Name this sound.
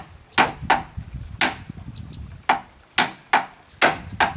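wood strikes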